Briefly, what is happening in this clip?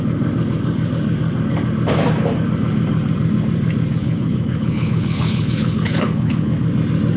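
Brown-tabby-and-white cat purring steadily while being stroked, a low rapid pulsing rumble, with a few faint clicks over it.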